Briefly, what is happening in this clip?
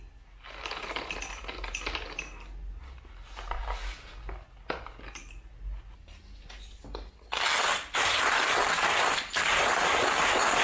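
Whole coffee beans poured in short spurts from a paper bag into a small wooden cup, rattling against the wood, about seven pours with pauses between them while the dose is weighed.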